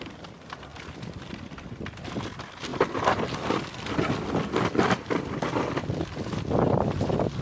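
Dog sled moving over snow, with wind buffeting the microphone; the rushing noise grows louder about two and a half seconds in and comes in uneven gusts.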